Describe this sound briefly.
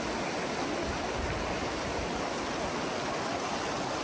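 Shallow Virgin River rushing steadily over a stony bed.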